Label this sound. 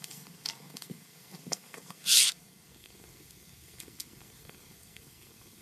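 kitten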